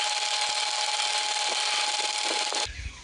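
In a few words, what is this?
arc welder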